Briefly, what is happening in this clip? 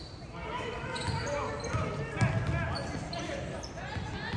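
A basketball bouncing repeatedly on a hardwood gym floor during play, short low thuds, with voices of players and spectators echoing in the large gym.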